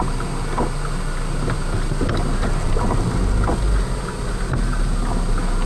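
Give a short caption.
Car cabin noise picked up by a dashcam's built-in microphone: a steady low engine and road hum, loud and overloaded.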